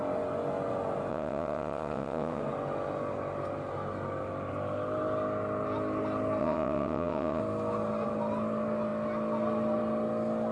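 Speedboat outboard motor running steadily out on the water, a continuous engine drone that shifts pitch slightly about five seconds in.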